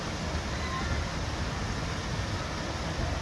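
Steady rushing of water pouring from a water play structure's spouts and fountains into a shallow pool, with faint voices in the background.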